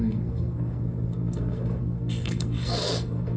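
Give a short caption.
Eating at a table.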